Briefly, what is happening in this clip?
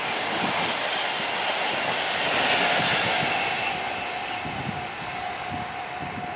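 Class 90 electric locomotive and Mark 3 coaches passing at speed: a steady rush of wheels on rail with light knocks from the rail joints, fading as the train runs away.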